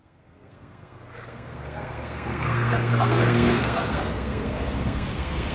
Soundscapes > Urban
A binaural walk around the Marrakech Medina. This is the central walled part of the city that features many 'souks' - winding, covered market streets. The various souks tend to feature different themes: blacksmiths, tanneries etc. Cars are excluded from most of the medina - this is mainly due to the narrowness of the streets - but this is compensated for by the constant danger of being knocked down by a motorbike or moped. The recording was made using a DIY set of in-ear binaural microphones based on Primo EM258 capsules into a Sony A10.